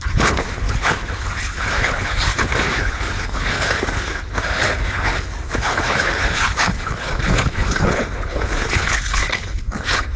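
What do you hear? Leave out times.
A pickaxe and a steel digging fork work into rock and loose shingle, with repeated irregular clinks and knocks of metal on stone and the crunch and scrape of stones being levered loose.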